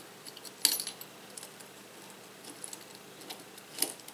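Scattered small metallic clicks and taps of an Allen key and screws against the Anet A8 extruder's parts as the screws are fitted, with a sharper click about half a second in and another about three and a half seconds in.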